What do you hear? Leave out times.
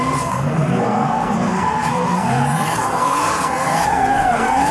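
Drift cars sliding in tandem: engines revving up and down again and again as the throttle is worked, over the hiss and squeal of tyres spinning and sliding sideways on asphalt.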